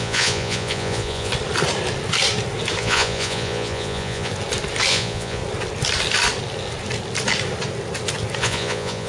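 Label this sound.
ski poles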